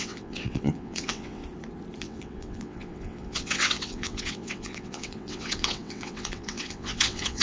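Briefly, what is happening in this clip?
A trading-card pack's wrapper being torn open and crinkled, in short bursts of crackling, with cards being handled. A faint steady hum runs under it.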